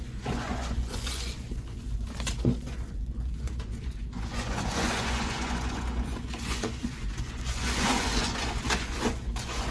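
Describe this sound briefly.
A frothy mix of Pine-Sol, Lestoil and Murphy Oil Soap being worked by hand.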